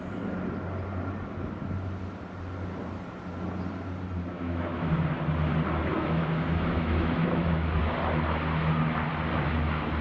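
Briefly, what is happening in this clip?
ATR 42 twin-turboprop airliner flying overhead on approach.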